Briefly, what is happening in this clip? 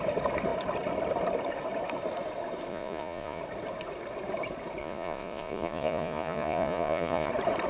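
Underwater sound heard by a dive camera inside its waterproof housing: a steady, muffled rush of water with scattered faint clicks.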